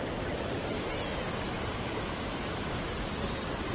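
Steady rushing of a shallow river flowing over rock shoals.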